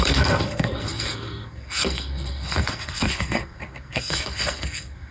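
Magic: The Gathering cards being flipped through by hand, each card slid off the stack with a soft snap and slide of card stock. A louder rustle at the very start, then scattered light clicks.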